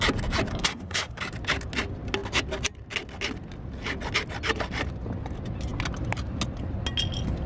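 Metal file scraping in quick strokes across the top rim of an aluminium pop can, about three or four strokes a second with a short pause about two and a half seconds in, wearing at the rim to take off the lid.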